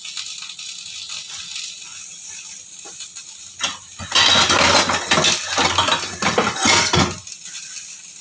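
Kitchen cookware and utensils clattering and knocking, loudest in a burst from about halfway through to near the end, with a few small clinks before it.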